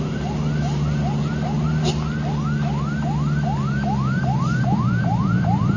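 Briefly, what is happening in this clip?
Heavy truck's diesel engine labouring slowly round a steep hairpin.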